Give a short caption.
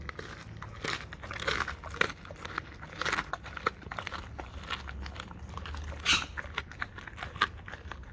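A dog biting and chewing a raw salmon head, its teeth crunching through the bone and cartilage in irregular bites, with a few sharper, louder cracks scattered through.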